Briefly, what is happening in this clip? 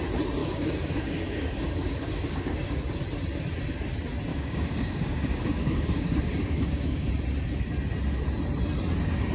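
CSX freight train's cars (tank cars, coil cars and covered hoppers) rolling past at speed: a steady, loud rumble of steel wheels on the rails.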